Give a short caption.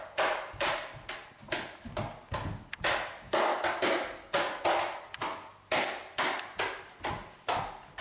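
A large ceramic vase struck by hand like a drum.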